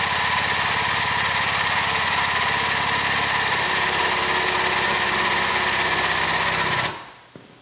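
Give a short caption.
Pneumatic sheet-metal cutter, a 'pneumatic can opener', hammering rapidly as it cuts through the steel of the outer rear quarter panel.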